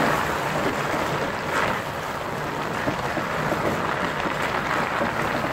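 Gajar halwa mixture of grated carrots, milk and freshly added sugar sizzling and bubbling faintly in the pan over a high flame while a wooden spatula stirs it; a steady soft hiss.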